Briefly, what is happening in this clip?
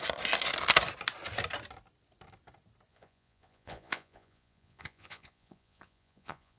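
Hands handling and opening a Funko Pop cardboard window box and drawing the figure out of its plastic insert.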